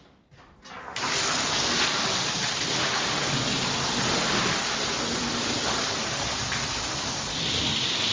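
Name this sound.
water spray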